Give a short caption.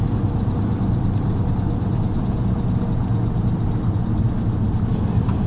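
Scania OmniLink city bus running steadily, its engine a constant low drone.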